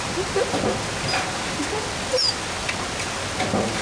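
A small animal's short squeaks and whimpers, several soft ones and a sharper, higher squeak a little over halfway through.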